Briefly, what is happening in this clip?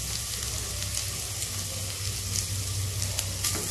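Prawns frying in oil and butter in a frying pan, a steady sizzle.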